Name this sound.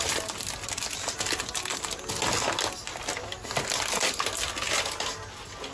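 plastic bag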